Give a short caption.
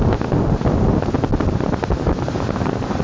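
Steady low wind rumble buffeting the microphone of a camera mounted on the outside of a moving car, with road noise underneath.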